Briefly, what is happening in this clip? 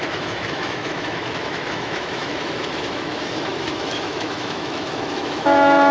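Diesel locomotive's air horn sounding a chord.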